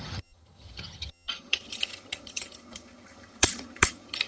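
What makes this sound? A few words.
packaging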